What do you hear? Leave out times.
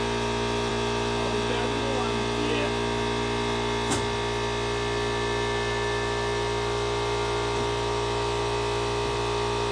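Steady electrical mains hum and buzz, unchanging throughout.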